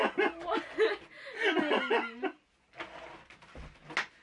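Two people laughing, then a few sharp clicks and knocks from a boxed Funko Pop pack being handled, starting about three seconds in.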